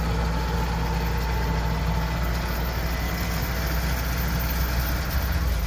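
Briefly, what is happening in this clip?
Kubota DC-105X combine harvester's diesel engine running steadily at close range while the machine turns around on its tracks.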